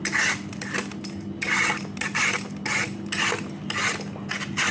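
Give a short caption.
Handheld julienne peeler drawn again and again along a raw carrot, each stroke a short scrape as it cuts thin strips.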